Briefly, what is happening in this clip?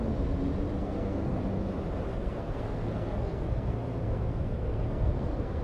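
Center-console boat's Suzuki outboard motor running through rough water, a steady low drone whose pitch steps up and down a few times, over breaking surf and wind noise.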